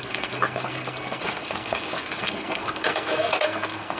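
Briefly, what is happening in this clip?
Hot, freshly baked baklava sizzling in its metal tray.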